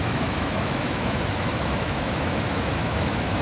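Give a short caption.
Düden Waterfall's falling water rushing: a loud, steady, unbroken wash of noise.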